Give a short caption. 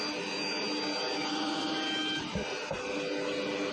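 Bosch bench drill press running steadily, its bit drilling into a metal part of a rat trap.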